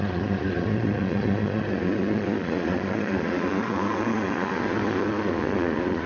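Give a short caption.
CN freight train with diesel locomotives approaching and passing on the near track.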